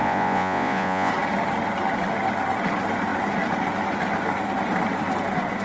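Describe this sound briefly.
Cheap electric stand mixer running steadily, a flat beater churning dry, powdery bicarbonate-soda bath bomb mix in a stainless steel bowl, with a faint steady motor whine.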